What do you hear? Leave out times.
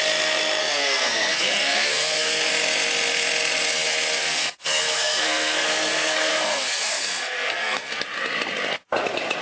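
Petrol cut-off saw with an abrasive disc running at high revs and cutting through a metal pipe.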